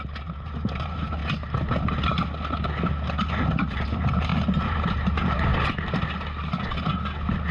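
Clanking of steel plate armour and knocks of weapons, sharp metallic hits about once a second, the loudest just after the start, over a steady low rumble of armour and padding rubbing against a chest-mounted camera.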